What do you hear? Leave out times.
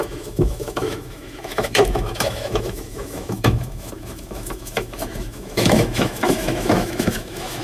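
Hands at work under a truck dashboard: scattered clicks, rustles and knocks as wire connectors are plugged on and the heater box is shifted into place. A few knocks stand out.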